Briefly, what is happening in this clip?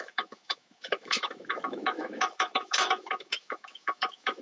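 Screwdriver driving small screws into the metal body of a CADAC gas grill to fix neodymium magnets: runs of quick clicks and ticks.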